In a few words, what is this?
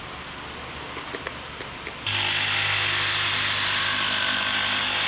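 jigsaw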